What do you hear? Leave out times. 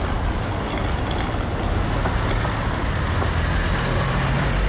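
City street ambience: traffic.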